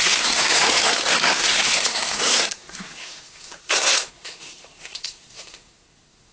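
Brown kraft packing paper rustling and crumpling as a hand pushes through it in a cardboard shipping box, for about two and a half seconds. A shorter rustle comes about four seconds in, then only a few faint clicks.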